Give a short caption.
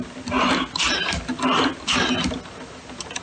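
Lego Mindstorms motors running with a steady low hum while their gears and rope pulleys squeeze the ventilator model's bag.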